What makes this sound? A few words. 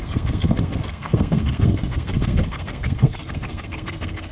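dog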